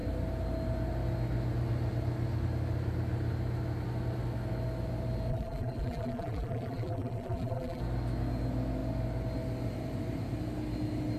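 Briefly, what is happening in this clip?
Steady drone of a running air-cooled chiller's fans and compressors, with several humming tones that swell and fade, while a refrigerant recovery machine pulls the charge out of the leaking chiller next to it.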